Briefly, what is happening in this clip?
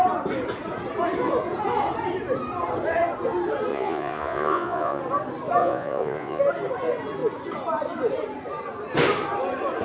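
A hubbub of several people talking over one another.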